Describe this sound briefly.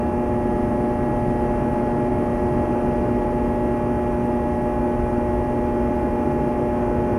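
A steady, unchanging hum: several held tones over a low rumble, with no breaks or sudden sounds.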